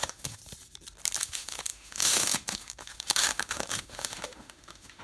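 A baseball card pack's crimped foil wrapper crinkling and tearing as it is ripped open by hand, loudest a little before halfway through.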